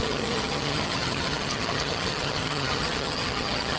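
Doosan excavator's diesel engine running steadily as the machine works.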